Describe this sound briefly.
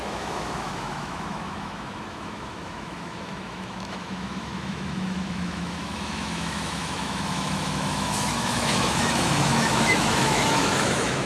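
Road traffic passing: a pickup truck's engine rising in pitch as it accelerates.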